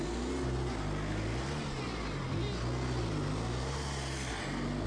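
Off-road 4x4 race vehicle's engine revving up and down over and over, roughly once a second, over a loud, steady rushing noise.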